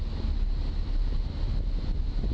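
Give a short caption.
Wind buffeting the microphone on a moving ferry, over the steady low rumble of the ferry's engine.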